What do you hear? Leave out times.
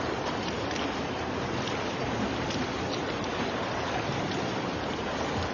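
Swimming-pool water noise: a steady wash of swimmers splashing in an indoor pool, with small splashes here and there.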